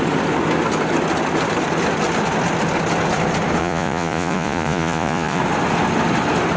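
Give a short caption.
A Kubota DC70 rice combine harvester running close by as it works through the crop, a steady mix of engine and machinery noise.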